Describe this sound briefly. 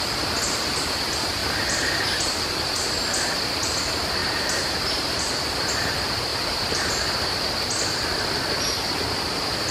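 Outdoor insect chorus: a steady high-pitched drone with frequent short, higher chirps scattered through it, over a low, even background rumble.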